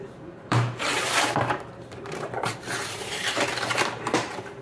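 Paper wrapping being ripped and peeled off a metal tin box: a sudden first tear about a second in, then rustling, crinkling tearing in uneven surges, with light clatter from the tin.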